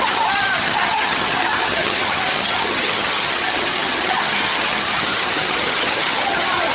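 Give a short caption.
Heavy rain falling in a loud, steady hiss.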